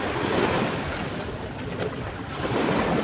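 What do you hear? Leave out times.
Sea waves washing in.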